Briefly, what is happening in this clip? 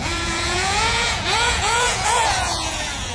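Nitro RC buggy's small glow-fuel engine running and revving up and down as the car drives.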